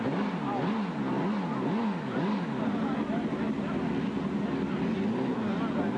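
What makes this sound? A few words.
motorcycle engine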